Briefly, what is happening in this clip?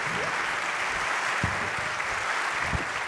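A large theatre audience applauding steadily to welcome a guest onto the stage, with a few faint low thumps under the clapping.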